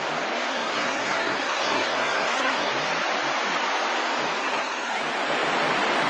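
Steady rush of running water, an even hiss with no distinct events.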